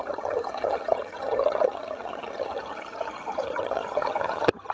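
Water in a fish tank bubbling and gurgling steadily, with one sharp click near the end.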